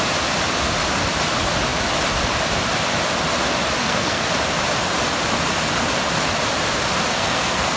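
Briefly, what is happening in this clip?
Mountain stream water running, a steady, even wash of noise.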